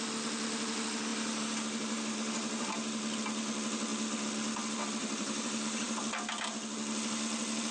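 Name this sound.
tractor engine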